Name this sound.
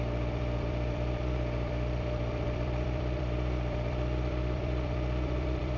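motorcycle engine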